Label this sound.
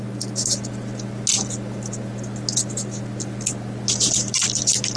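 paper pieces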